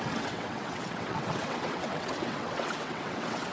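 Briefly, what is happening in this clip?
Small ocean waves breaking and washing through the shallows, a steady rush of surf.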